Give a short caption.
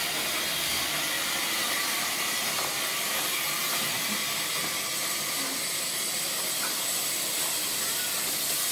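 Steam locomotive C22, a 1902 Beyer Peacock 2-6-0 tender engine, pulling slowly into the platform. A steady hiss of steam grows louder as the engine draws up alongside.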